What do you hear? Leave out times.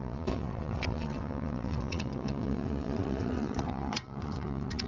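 Scattered sharp metallic clicks and clinks of a wrench working a rear brake caliper bolt.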